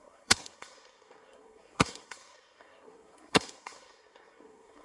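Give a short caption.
LMT MARS-L 5.56 mm rifle fired in slow, aimed semi-automatic fire.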